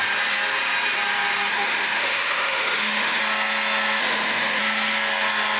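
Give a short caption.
Small benchtop wood lathe running steadily with a motor hum.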